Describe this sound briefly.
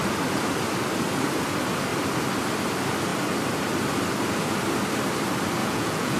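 Fast-flowing mountain river, the Takaragawa, rushing over rocks in white-water rapids: a steady, even rush of water.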